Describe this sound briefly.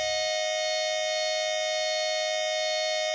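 Electric guitar feedback from an amplifier: one loud, steady high tone with a stack of overtones, held without fading.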